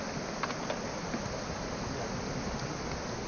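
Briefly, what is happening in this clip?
Shallow river rapids rushing steadily over rocks.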